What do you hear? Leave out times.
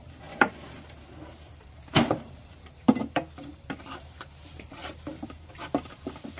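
Irregular light knocks and taps.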